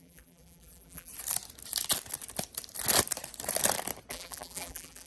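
Foil Yu-Gi-Oh booster pack wrapper being torn open and crinkled, starting about a second in and stopping near the end.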